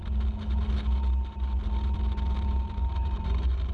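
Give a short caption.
Caterham Seven race car's engine heard from on board the open cockpit, revving up and dropping back through the gears at racing speed, under a heavy wind rumble on the microphone.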